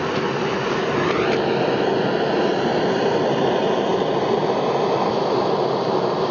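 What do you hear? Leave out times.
A handheld gas torch burning with a loud, steady rushing hiss as it heats a steel knife blade red-hot for hardening.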